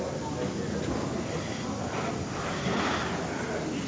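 A standing GWR Castle class 4-6-0 steam locomotive giving off a steady hiss of steam, with faint voices in the background.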